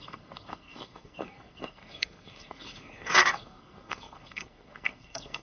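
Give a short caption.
A person chewing food, with many small crunches and wet mouth clicks.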